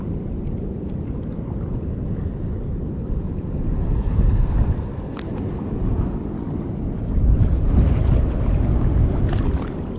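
Wind buffeting the microphone over sea water lapping and sloshing. The rumble swells louder about three and a half seconds in and again about seven and a half seconds in, with a single sharp click near the middle.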